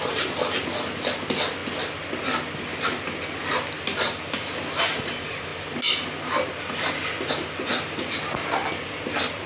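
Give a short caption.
Flat metal spatula scraping and stirring a thick cashew-and-coconut barfi mixture in a steel kadhai, in irregular scraping strokes with light clinks against the pan.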